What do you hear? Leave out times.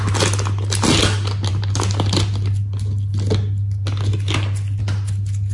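Close-up crisp clicks, crackles and crinkles of hands handling small plastic containers and peeling clay and slime out of them. The sounds come as scattered single clicks.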